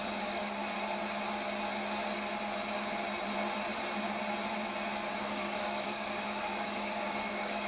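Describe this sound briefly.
Metal lathe running steadily with a constant motor whine while the tool takes a power-fed facing cut across the spinning crankcase.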